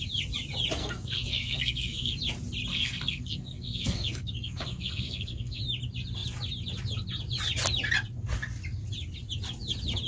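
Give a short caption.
A group of young chicks peeping continuously, many short high chirps overlapping without a break, over a low steady hum.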